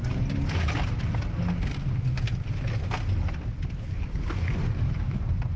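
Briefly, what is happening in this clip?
Volvo 740's engine running steadily under load, heard from inside the cabin, while the car drives through mud and slush.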